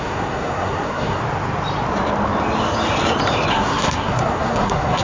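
Steady outdoor background noise with faint bird chirps. In the last couple of seconds come a few sharp clicks and rustles as wire hardware cloth is handled and pressed against the wooden frame.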